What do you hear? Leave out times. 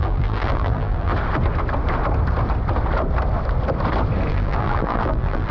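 Strong wind rumbling on the microphone over rushing water as a Nacra 15 sailing catamaran sails along.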